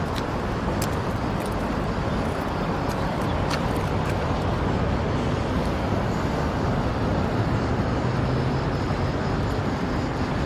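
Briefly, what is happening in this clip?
Steady wash of busy city road traffic, with a few faint clicks scattered through it.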